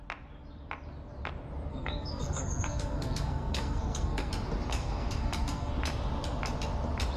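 Outdoor ambience with small birds chirping, a low steady rumble, and scattered short sharp clicks; the sound cuts out briefly just after the start and fades back up over the next couple of seconds.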